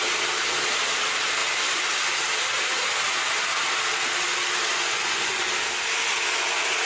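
Lionel Amtrak Acela O-gauge model train running on three-rail track: a steady rolling rush of wheels and motors with a faint hum. It gets a little louder about six seconds in as the train passes close by.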